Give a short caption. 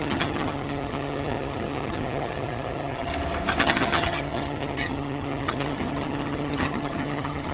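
Kobelco SK120-1 hydraulic excavator at work: its diesel engine runs with a steady hum, broken several times by sharp metallic clanks and knocks.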